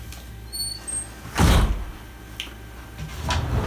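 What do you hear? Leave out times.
Wooden boards and a wooden frame of a homemade workstation knocking and scraping as they are handled and set in place: a string of knocks and scrapes.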